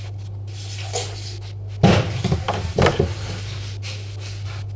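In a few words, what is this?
knock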